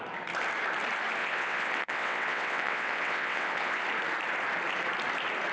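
Spectators applauding steadily, clapping with no pauses, with a brief dropout about one and a half seconds in.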